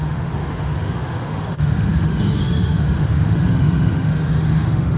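Handheld hot-air gun blowing steadily, its fan running with a low hum, heating the tablet's screen to soften the adhesive under the LCD. The hum gets a little louder about one and a half seconds in.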